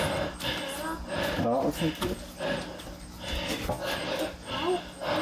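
A hush: a few faint, scattered spoken words, the loudest about one and a half seconds in, over a faint steady hum.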